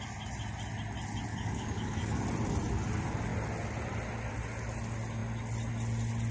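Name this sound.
vehicle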